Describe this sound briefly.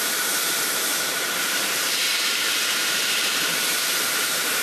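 Automatic sleeve-sealing heat-shrink wrapping tunnel running: a steady rush of hot-air blowers with a thin steady whine.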